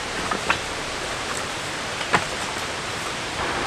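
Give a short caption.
Valley stream rushing steadily, with a few light clicks and knocks of camp gear being handled.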